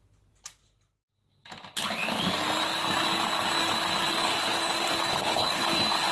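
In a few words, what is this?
hand mixer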